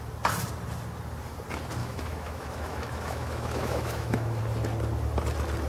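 Handling noise of camping gear: a few soft knocks and rustles as a first aid kit is set down and a backpack is rummaged through, the clearest knock about half a second in. Under it runs a steady low rumble that grows a little in the second half.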